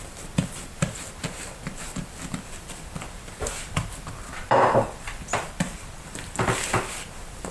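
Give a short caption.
Hands pressing and patting a round of soft yeast dough flat on a cloth-covered table: many soft pats and small taps.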